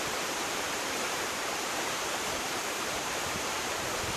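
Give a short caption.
Twin waterfall, two streams falling down a rock face into one plunge pool, heard close up as a steady, even rush of falling water.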